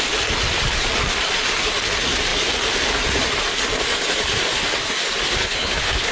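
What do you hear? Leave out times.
Rossignol Evo cross-country skis sliding over a groomed, crusty snow track, giving a steady scraping hiss. A few short knocks come through.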